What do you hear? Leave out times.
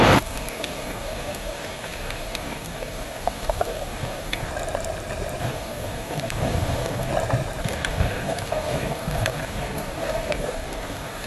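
Muffled underwater sound from a camera held below the surface while snorkeling. It is a faint watery hush with scattered sharp clicks and a few low swishes of water movement.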